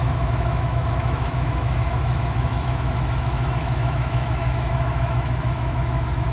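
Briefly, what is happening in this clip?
Steady low drone of boat engines on the river, with a faint steady higher hum over it.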